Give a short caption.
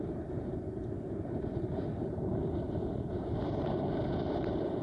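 Wind rushing and buffeting on the camera microphone over choppy sea water.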